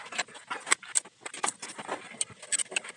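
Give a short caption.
Ratchet wrench clicking in quick, irregular runs on the drag link adjuster of a Ford F-350's front steering, as the drag link is adjusted to centre the steering wheel.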